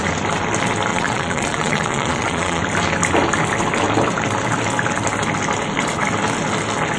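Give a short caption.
Prawn curry simmering in an iron kadai on a gas burner: a steady bubbling with small scattered pops, the gravy thickened and the curry close to done.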